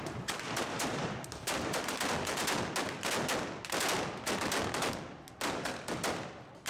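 Black-powder muskets firing blank charges in a ragged barrage: many shots overlapping, several a second, thinning briefly near the end.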